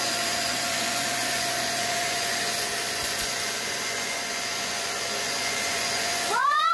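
Deerma DX700 corded stick vacuum running steadily over the floor: a constant motor whine over a rushing hiss of airflow. Near the end a loud, wavering pitched cry rises over it.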